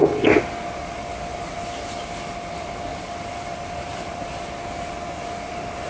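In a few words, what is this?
room tone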